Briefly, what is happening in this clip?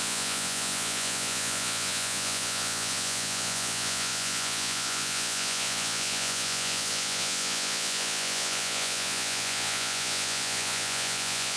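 1994 Ingersoll-Rand T3W water-well drill rig running steadily, a constant low mechanical hum under a loud hiss.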